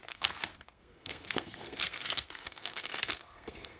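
Clear plastic packaging bags crinkling and rustling as they are handled, in quick irregular bursts that die down near the end.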